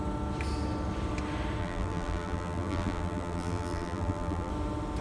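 Hydraulic test bench's power unit running with a steady hum. There is a sharp clack about four and a half seconds in, as a control lever on the bench is worked.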